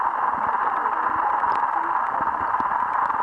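A steady, loud hiss in the midrange, with faint muffled voices underneath.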